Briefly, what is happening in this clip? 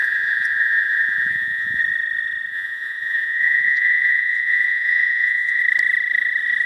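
Toads trilling.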